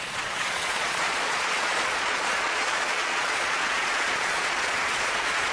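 Audience applause in a concert hall, breaking out just as the brass band's final chord dies away and quickly settling into steady clapping.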